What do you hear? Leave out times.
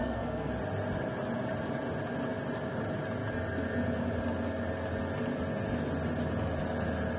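Drilling machine's electric spindle motor running with a steady whine.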